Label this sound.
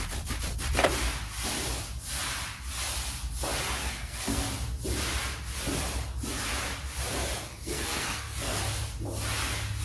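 paint roller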